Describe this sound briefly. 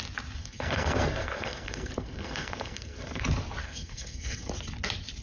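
Hands crushing and crumbling powdery reformed gym chalk: irregular soft crunches and crackles, with a few louder crunches scattered through.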